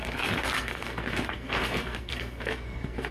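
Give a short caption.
Plastic courier mailer bag crinkling and rustling in several irregular bursts as a cardboard package is pulled out of it.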